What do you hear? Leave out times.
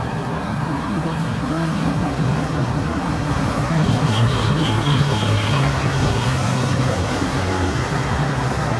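Steady low rumble of road traffic.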